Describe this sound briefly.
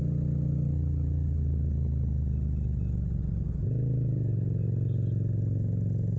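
Yamaha MT-07 (FZ-07) parallel-twin engine under way, heard raw without wind noise.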